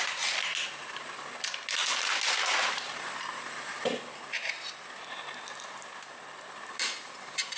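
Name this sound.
crinkling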